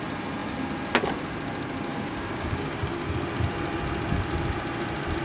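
The Boeing 737's auxiliary power unit (APU), just started and running steadily, heard from inside the cockpit as an even hum with a few steady tones. One sharp click comes about a second in.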